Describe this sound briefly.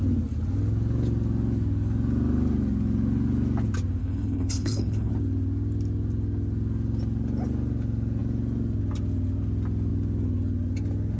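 Side-by-side UTV engine running steadily as it drives, a constant low drone.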